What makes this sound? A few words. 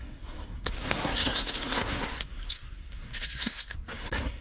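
backpack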